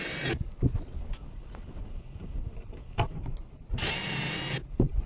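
Cordless drill driving screws into wooden bed rails: two short runs of the motor's whine, one stopping about half a second in and another about four seconds in, with light knocks of handling between.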